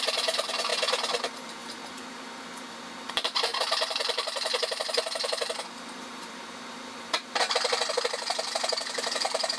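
Dovetail saw cutting into a pine board by hand: three runs of quick back-and-forth rasping strokes, each a few seconds long, with short pauses between.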